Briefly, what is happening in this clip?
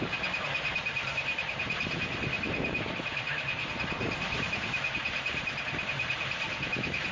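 Laverda M306 combine harvester running as it cuts standing wheat, a steady machine noise with a constant high whine over it.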